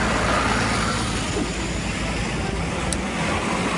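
JCB backhoe loader's diesel engine running as the machine drives along, a steady low engine note under constant rushing noise.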